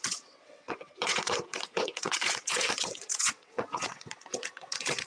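Trading card packaging crinkling and tapping as hands open and handle a box of football card packs: a quick, irregular run of short crackles and clicks.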